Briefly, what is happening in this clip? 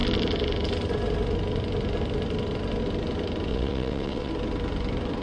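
Benchtop drill press running steadily as a 15/32-inch brad point bit is fed into vinyl J-channel.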